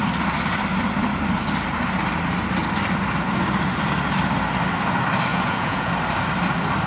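GWR Castle class steam locomotive hauling a passenger train, heard as a steady, even rushing noise of exhaust and train with no distinct beats.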